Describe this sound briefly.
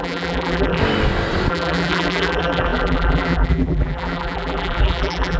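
Motorcycle riding in city traffic: wind rushing over the microphone on top of the engine and road noise.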